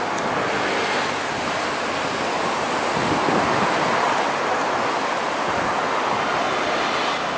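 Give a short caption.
Sea surf breaking and wind on the microphone, steady throughout, with an approaching Class S11 diesel multiple unit train running faintly underneath.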